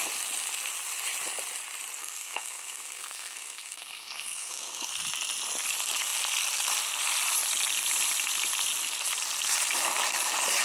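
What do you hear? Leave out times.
Meat sizzling in a steel frying pan on a Swedish fire torch, with scattered pops and crackles from the fat and the burning log.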